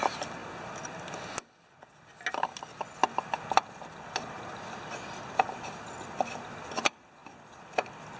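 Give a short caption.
Hands working a distributor cap into place on a Ford 2600 tractor's distributor. Many scattered sharp clicks, taps and small rattles of the cap and its clips against the distributor.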